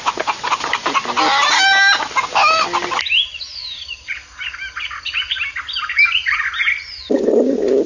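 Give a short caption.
A series of short farmyard clips of chickens clucking and flapping their wings, with small birds chirping.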